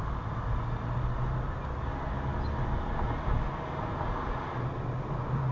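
Car engine and tyre noise heard from inside the cabin as the car drives along a street, picking up speed.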